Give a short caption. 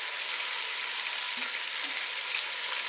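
Raw chicken pieces sizzling in hot oil in a pot, a steady hiss flecked with fine crackles.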